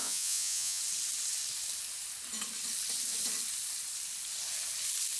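Porterhouse steak and pats of butter sizzling steadily in a searing-hot cast iron skillet, the butter melting down on its way to brown butter.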